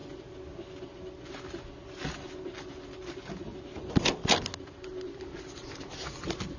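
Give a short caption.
Handling noise: scattered rustles and light clicks.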